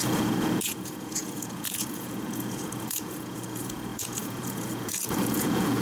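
A leaf of red-leaf lettuce being torn by hand into small pieces: about five short, crisp tears spaced about a second apart, over a steady low hiss.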